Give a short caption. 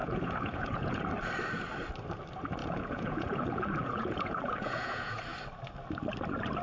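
Scuba regulator breathing recorded underwater.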